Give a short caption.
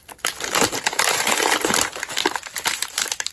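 A plastic Walkers crisp packet crinkling as it is handled and turned over in the hands.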